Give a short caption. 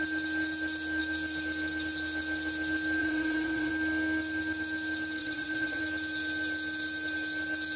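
Small high-speed rotary handpiece with a burr, running at one constant pitch in a steady whine as it grinds the background metal away around engraved scrollwork on a steel pistol barrel.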